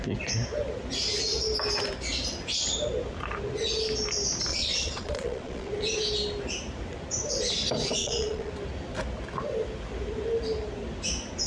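Birds chirping in repeated shrill bursts, with low, curved hooting notes recurring about once a second underneath, and a single sharp knock about seven and a half seconds in.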